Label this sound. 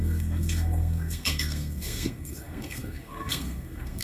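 spoon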